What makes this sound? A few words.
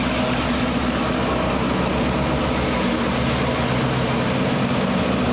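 diesel locomotive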